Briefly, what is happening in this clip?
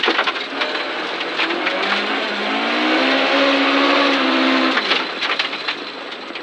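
In-cabin sound of a Ford Escort RS1800 rally car running on a wet gravel road, with stones clicking against the car.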